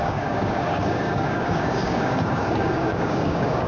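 Several gym treadmills running with people walking on them, a steady mechanical rumble of belts and motors.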